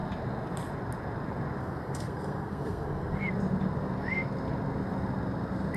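Steady road and engine noise inside the cabin of a Honda car driving at speed on a highway, with a few faint short chirps in the second half.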